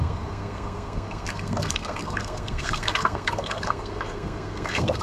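Water splashing and trickling in short irregular bursts, busiest from about one and a half to three and a half seconds in and again near the end, after a dull knock right at the start.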